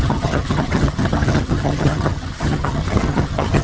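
Shirt fabric rustling and crinkling as it is handled on its hanger, with irregular small bumps of handling noise and a louder bump near the end.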